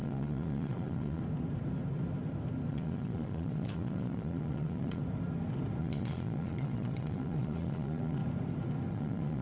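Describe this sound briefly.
Boeing 777-300 cabin noise in cruise: a loud, steady low drone of engines and airflow heard from inside the cabin.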